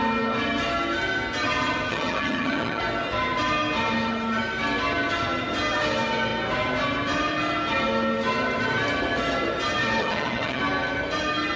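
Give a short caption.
Change ringing on a ring of eight church bells, rung full-circle by hand on ropes: the bells strike one after another in a continuous, even sequence, each stroke ringing on under the next.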